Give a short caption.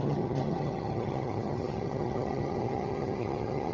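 London Underground 1972 Stock train running between stations, heard from inside the car: a steady rumble with a motor whine that rises slowly in pitch as the train gathers speed. A few sharp clacks from the wheels on the track stand out.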